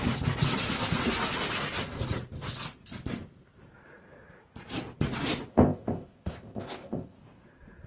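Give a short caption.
Dry pastel stick scratching and rubbing across paper on a board in quick back-and-forth strokes.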